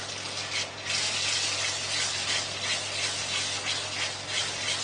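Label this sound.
frying food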